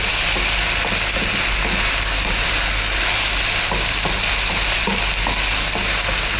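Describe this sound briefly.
Chicken strips, onion and broccoli stir-frying in oil over high heat: a steady sizzle, with scattered light taps and scrapes of a wooden spoon stirring in the pan.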